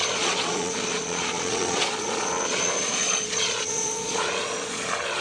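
Electric RC helicopter (Devil X360, 1800 kV motor) in flight, its motor and rotor blades giving a steady whine. The pitch rises and falls several times as it manoeuvres through light 3D moves.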